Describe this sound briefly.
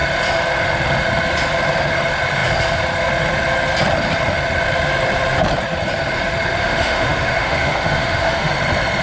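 Remote-control toy car's electric motor and gears whining steadily as it drives.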